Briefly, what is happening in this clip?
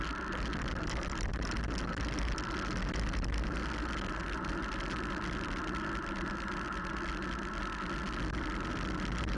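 Steady wind rush and low buffeting rumble on the microphone of a camera moving fast downhill, mixed with continuous tyre noise on tarmac.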